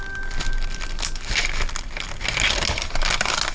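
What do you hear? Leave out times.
Paper and translucent vellum pages of a handmade junk journal rustling and crinkling as they are handled and turned, in irregular bursts.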